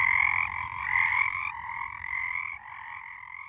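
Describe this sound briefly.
Frogs croaking.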